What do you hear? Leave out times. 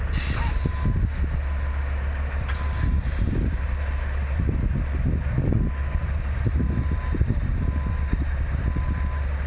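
Heavy diesel truck engines running with a steady low drone.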